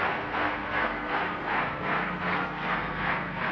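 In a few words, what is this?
audience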